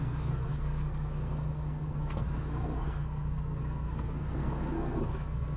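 Boat engine running steadily at trolling speed, a low even hum.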